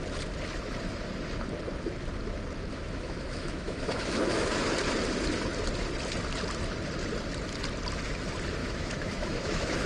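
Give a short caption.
Heavy rushing water of a dam tailrace, churning current from the spillway release, as a steady wash of noise with a few louder swells. Wind buffets the microphone at times.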